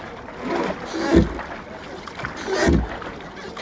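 Wooden rowboat oars working in steady rhythmic strokes, one about every second and a half.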